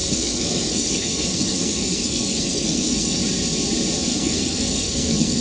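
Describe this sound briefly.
Steady, shrill, high-pitched chorus of insects in the surrounding vegetation, a continuous hiss-like drone, with a faint steady lower tone and a low rumble beneath.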